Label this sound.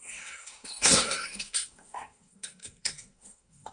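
air blow gun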